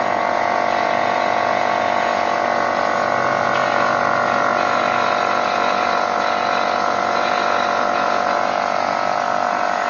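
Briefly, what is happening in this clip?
Small electric pump running steadily, pumping beer through an inline carbonation stone into a keg: an even whine made of several steady tones over a light hiss of liquid flow.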